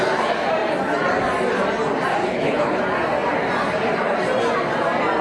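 Indistinct chatter of many people talking at once, a steady blend of overlapping voices with no single voice standing out.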